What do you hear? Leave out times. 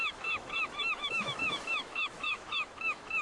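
Wild birds calling across three edited stretches. First comes busy chirping and twittering.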